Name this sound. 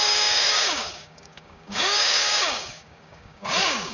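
router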